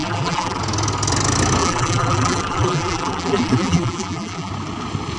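Diesel engine of a Mahindra Yuvo Tech+ tractor running as it pulls a loaded trolley past, loudest about one to two seconds in and then fading as it moves away.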